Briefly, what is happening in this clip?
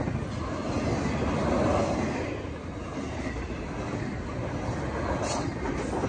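Double-stack intermodal well cars rolling past on the rails: a steady rumble with the clickety-clack of steel wheels over the track, swelling louder for a while and easing again as the cars go by.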